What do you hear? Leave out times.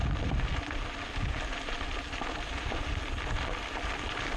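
Mountain bike running downhill on a rough track: wind rushing over a GoPro microphone, with tyre rumble and frame rattle.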